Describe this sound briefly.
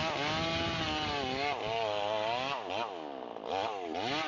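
Two-stroke chainsaw cutting through sengon logs, its engine revved up and down over and over so the pitch keeps rising and falling.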